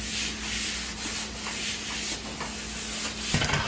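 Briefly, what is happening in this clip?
Cleaning cloth wiping kitchen surfaces: a handful of irregular rubbing swipes with quiet gaps between.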